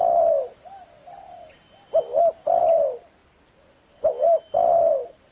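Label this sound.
dove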